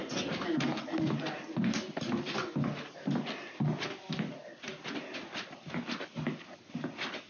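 Footsteps on a wooden floor and the rub and knock of a handheld phone being carried, a short thud about every half second, getting quieter towards the end.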